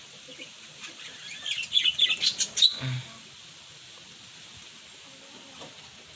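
Small birds chirping: a quick run of short, shrill chirps about one and a half seconds in, lasting around a second and a half.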